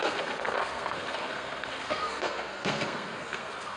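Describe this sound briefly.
Aerial fireworks shells bursting.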